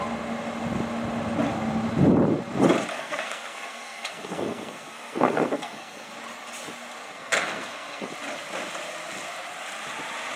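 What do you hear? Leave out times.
Garbage truck running.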